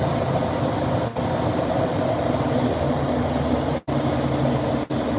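Steady road and engine noise inside a car's cabin cruising at motorway speed, a low hum with tyre rumble. The sound cuts out for an instant a few times.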